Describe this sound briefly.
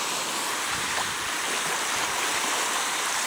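Surf breaking and washing up the shore in a continuous rush, with gusts of wind buffeting the microphone.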